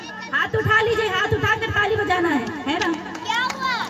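Children's voices and chatter close by, with a couple of rising cries near the end, over a steady low hum.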